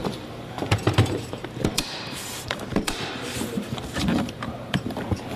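Latches of a hard plastic equipment case being snapped open: sharp clicks, the loudest in two close pairs about a second apart, with lighter knocks from the case being handled.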